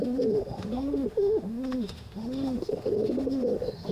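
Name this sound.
pigeon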